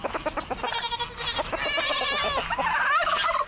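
Domestic turkeys gobbling: rapid rattling calls, one after another. A lower honking call comes in near the end.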